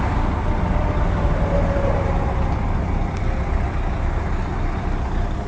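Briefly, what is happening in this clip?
Steady rumble of motor vehicles and roadway traffic.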